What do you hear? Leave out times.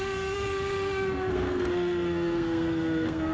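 Kawasaki ZX-10R inline-four running through an SC-Project exhaust, held at high, nearly steady revs.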